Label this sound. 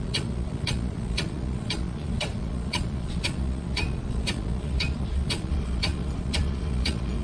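ticking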